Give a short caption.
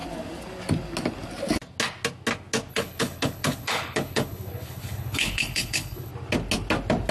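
Screwdriver scraping at caked dirt around a car's fuel pump access opening.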